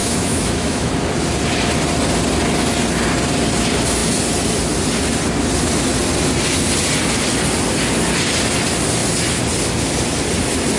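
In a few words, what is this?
spray gun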